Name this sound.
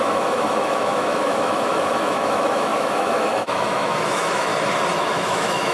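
gas forge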